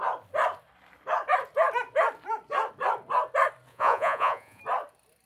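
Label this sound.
dog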